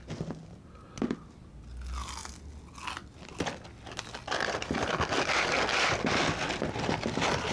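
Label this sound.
chewing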